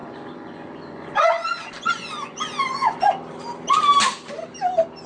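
A dog whining and yelping in a run of high cries that slide up and down in pitch, starting about one and a half seconds in, with a loud sharp cry near the end.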